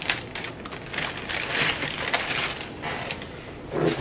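Tissue paper rustling and crinkling in uneven bursts as it is handled and pulled out of a sneaker box.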